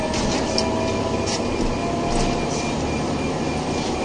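Inside a Scania OmniLink city bus under way: engine and drivetrain running with a steady whine over low road rumble, with a few brief rattles.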